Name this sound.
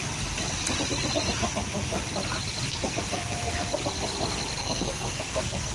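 chicken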